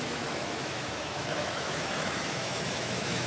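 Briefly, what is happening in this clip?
Several early-1950s Lionel O-gauge trains running at once on three-rail tubular track: a steady, even din of metal wheels on the rails and electric motors.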